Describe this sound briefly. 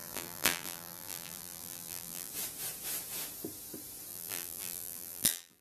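Compressed air hissing from an air-gun grip installation tool as a rubber golf grip is worked onto the shaft, with scattered clicks and knocks from handling the tool and club.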